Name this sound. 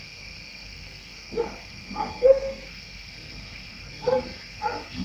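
spoon and jar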